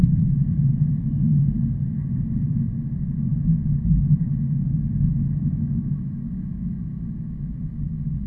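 Heavy truck running with a low, steady rumble that fades slowly toward the end.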